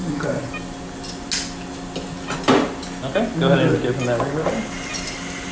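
Steel surgical instruments clinking and clicking against each other, with two sharp metallic clicks about a second apart, over a steady low equipment hum.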